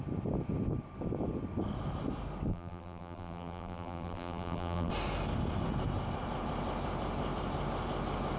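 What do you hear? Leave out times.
Class 218 diesel-hydraulic locomotive's MTU diesel engine running at standstill.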